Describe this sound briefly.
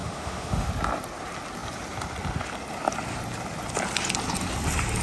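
A compact SUV rolling slowly over a loose gravel and stone track: a low rumble with scattered crunches and clicks of stones under the tyres.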